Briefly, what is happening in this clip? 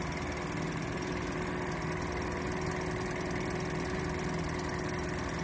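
Toyota Dual VVT-i petrol engine idling steadily, heard up close from the open engine bay.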